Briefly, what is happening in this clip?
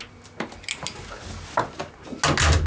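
Clicks and rattles.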